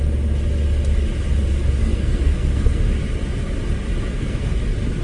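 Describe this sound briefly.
Car driving on a snowy road.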